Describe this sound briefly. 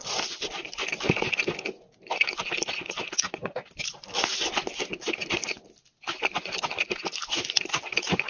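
Close-miked crunching bites and chewing of crisp, crumb-coated fried food, in quick rhythmic runs with short pauses.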